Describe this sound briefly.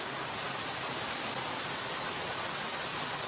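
Steady rain, a dense even hiss that does not let up.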